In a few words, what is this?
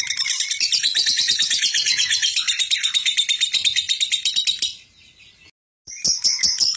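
lovebird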